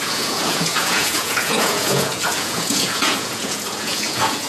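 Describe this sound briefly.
A litter of piglets grunting softly while they feed and root in straw.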